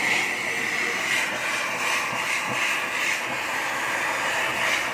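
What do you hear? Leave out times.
Gas torch flame hissing steadily.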